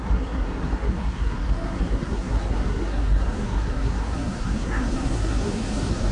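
Busy city street ambience: a steady rumble of road traffic from passing cars and buses, with voices of passersby.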